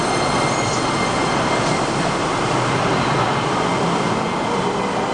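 JR 115 series electric train pulling out of the station, its cars rolling past with a steady rumble.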